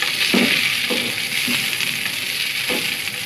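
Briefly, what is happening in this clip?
Boiled potato pieces sizzling as they shallow-fry in oil in a non-stick frying pan, with a few short scrapes and knocks of a silicone spatula turning them.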